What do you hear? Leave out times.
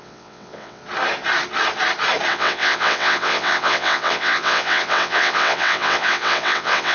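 A fret crowning file rasping back and forth over a guitar's fret wire, rounding the fret's crown. There are three spells of quick, even strokes with two short pauses between them.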